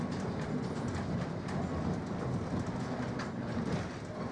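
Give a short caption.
Cabin of an old four-wheel tram running along the track: steady running noise with wheels clattering over the rails.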